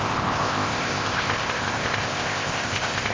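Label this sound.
rain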